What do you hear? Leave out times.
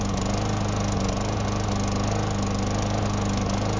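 Tecumseh lawn mower engine running steadily at speed with a miss, which the owner takes for the engine starving for fuel from running lean, a blockage in the carburetor.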